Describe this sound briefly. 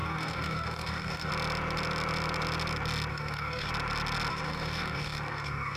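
Motorcycle engine running while riding, over a steady rush of wind on the microphone.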